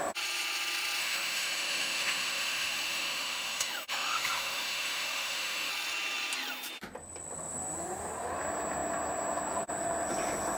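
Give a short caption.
Small metal lathe turning an aluminium bar, the tool cutting the spinning stock and throwing curly chips while the motor and spindle run steadily.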